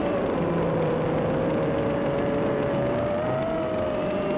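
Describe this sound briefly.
FPV quadcopter's electric motors whining, several tones gliding up and down in pitch together as the throttle changes.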